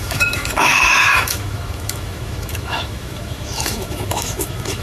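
Soft chewing of milk-soaked spicy snack sticks, with faint scattered clicks. About a second in there is a brief loud rush of noise lasting about half a second.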